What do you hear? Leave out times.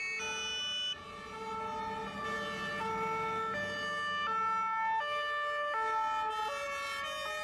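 Several German two-tone emergency-vehicle sirens (Martinhorns) sounding at once from a passing convoy, each alternating between its two notes, out of step and at different pitches, so the tones overlap in a shifting jumble.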